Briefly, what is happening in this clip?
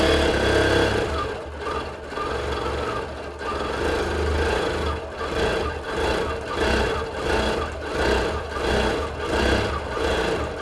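Bernina longarm quilting machine stitching in stitch-regulated mode, its needle running in a fast continuous chatter.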